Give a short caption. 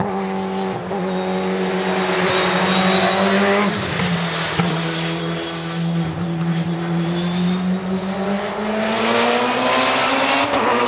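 Turbocharged Mitsubishi 4G63 four-cylinder engine of a hillclimb race car at full throttle. Its pitch climbs and drops back with each sequential-gearbox upshift as the car passes.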